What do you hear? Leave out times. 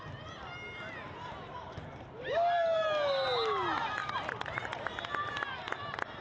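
Volleyball rally on a sport-court floor: sneakers squeaking.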